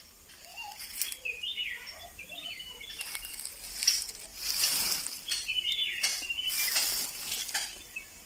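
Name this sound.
pepper spikes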